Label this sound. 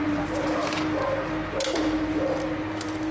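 intake manifold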